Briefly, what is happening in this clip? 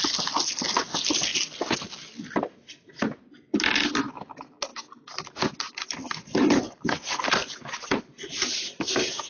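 A sealed box of baseball trading cards being opened by hand.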